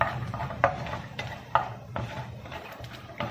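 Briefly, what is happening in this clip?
Wooden spatula stirring almonds, peanuts and cashews roasting in ghee in a non-stick frying pan: irregular light clicks, taps and scrapes of the nuts and spatula against the pan, with some crackling of the nuts, over a steady low hum.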